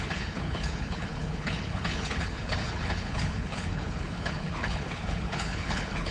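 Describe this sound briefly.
Empty freight cars rolling past on the track, the wheels clattering steadily over the rail joints with many short knocks and rattles.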